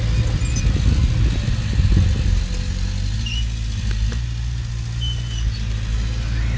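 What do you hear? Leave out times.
Diesel engine of a small crawler bulldozer running steadily under work, with scattered short high-pitched squeaks and metallic clinks over it.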